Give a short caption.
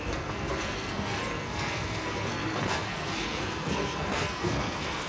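A bottling line running: a steady machine din with frequent clicks and clacks as plastic water bottles jostle along the conveyor.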